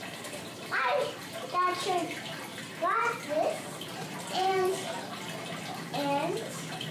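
A young child's voice making short vocal sounds that slide up and down in pitch, several times, over a steady background hiss.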